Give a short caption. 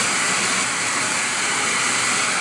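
Handheld hair dryer running steadily at close range: a loud, even rush of air with a thin steady whine.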